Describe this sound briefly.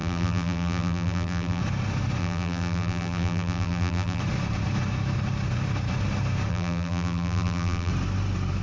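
Motorcycle engine running at low speed and idling in slow traffic, heard close up from the bike itself, its low note stepping up and down a little with the throttle.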